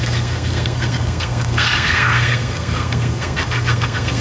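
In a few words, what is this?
scriber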